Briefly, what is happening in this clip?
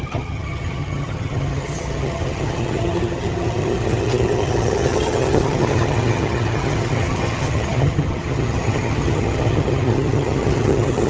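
Nankai electric commuter trains running at a station platform: first an 8300 series train, with wheels clacking over rail joints and a motor whine gliding down in pitch.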